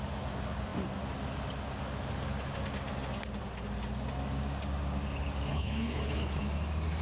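Engine of a lifted Toyota pickup rock crawler running at low speed as it creeps over rocks, getting a little louder about four and a half seconds in. A single sharp click about halfway through.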